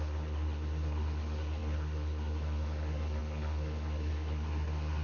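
Rice-milling machine running steadily as it hulls paddy: a loud, even, low hum with a rushing noise of grain above it.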